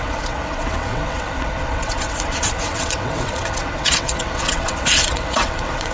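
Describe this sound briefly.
Knife cutting a red onion on a plastic cutting board: a few scattered clicks and scrapes.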